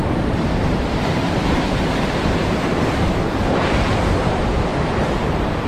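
Ocean surf breaking and washing over rocks, with wind buffeting the microphone. A wave washes up over the rocks about three and a half seconds in.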